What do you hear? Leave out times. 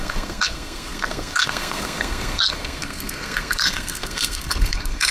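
Water sloshing and gurgling around a small boat, with irregular clicks, knocks and rustles of fishing tackle and a landed fish being handled.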